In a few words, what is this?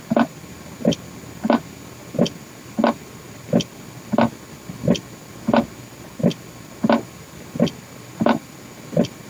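Stirling engine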